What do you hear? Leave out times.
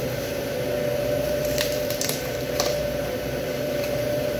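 Steady machine hum with a held mid-pitched tone, under scattered light clicks and taps of a knife working along beef rib bones on a plastic cutting board.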